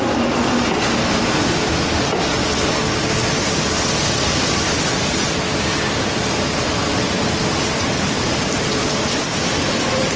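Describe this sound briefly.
Water jets of an automatic train wash spraying against the side of a slowly passing train: a steady hiss like heavy rain, with occasional sharp clicks.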